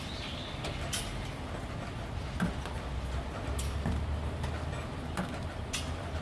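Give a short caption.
Light, steady rain with irregular drips tapping on corrugated plastic roofing panels: a soft continuous patter with about a dozen sharper, uneven taps.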